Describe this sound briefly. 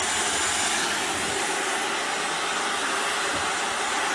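Hand-held hair dryer running steadily on the hair, a constant rushing blow with a faint high whine.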